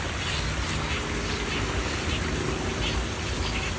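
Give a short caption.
Night-time chorus of calling animals: many short, rapid chirping calls repeating throughout over a steady hiss.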